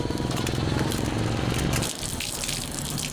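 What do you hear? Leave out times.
Water pouring and splashing onto large banana leaves as they are rinsed, with scattered clicks as the leaves are handled.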